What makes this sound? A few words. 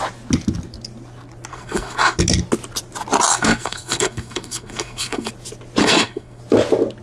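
shrink wrap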